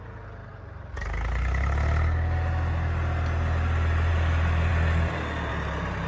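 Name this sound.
tractor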